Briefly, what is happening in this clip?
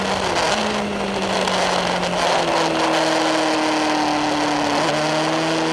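Suzuki GSX-R750 K5 sport bike's inline-four engine, heard from the onboard camera on the bike, at speed on a race track with wind rushing over the microphone.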